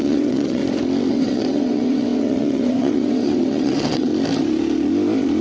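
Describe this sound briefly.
GasGas dirt bike engine running while being ridden, the throttle opening and closing so the engine note keeps rising and falling.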